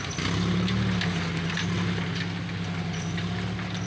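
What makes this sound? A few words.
jeep engine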